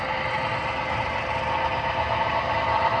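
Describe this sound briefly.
Model freight train running: a steady electric-motor and gear whine with the wheels clattering and rattling along the track.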